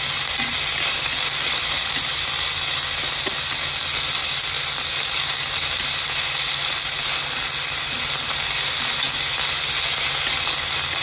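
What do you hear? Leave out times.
Chopped onion and bell peppers sizzling as they fry in a pot, with the occasional scrape and tap of a wooden spatula stirring them.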